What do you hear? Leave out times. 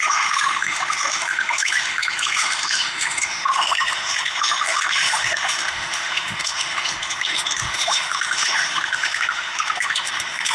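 Lake water lapping and splashing close by: a steady run of small splashes and trickling.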